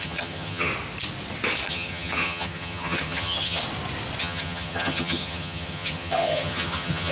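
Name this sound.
dove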